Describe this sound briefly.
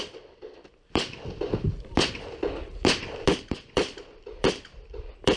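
Pistol shots fired in quick succession, about fifteen in all, mostly in close pairs, each with a short ringing echo.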